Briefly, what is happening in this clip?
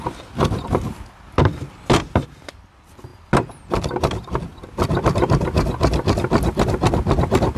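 Lamb being minced by hand with a large curved two-handled mincing knife (zırh) chopping on a wooden board: a few separate chops.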